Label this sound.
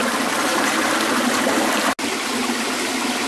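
stream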